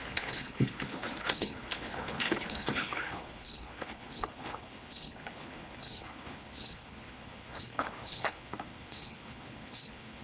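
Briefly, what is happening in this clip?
A cricket chirping in a steady, even series of short, high chirps.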